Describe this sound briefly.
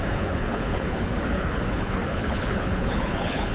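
Busy city street ambience: steady traffic noise.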